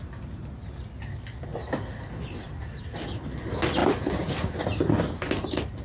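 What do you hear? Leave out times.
Young quails fluttering and scrambling inside a cardboard box as a hand reaches in to catch one, with rustles and knocks of the cardboard.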